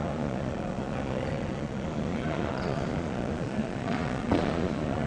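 Echoing gym-floor ball hockey play: distant players' voices and scattered clacks of sticks on the ball and floor, with one sharper crack late on.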